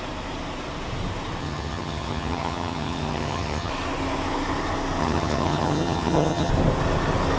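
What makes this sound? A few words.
truck engine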